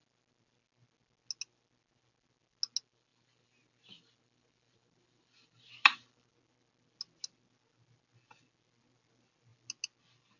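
Computer mouse clicks, each a quick pair of clicks from the button being pressed and released, heard four times a few seconds apart. About five and a half seconds in comes one louder single knock. Otherwise near silence.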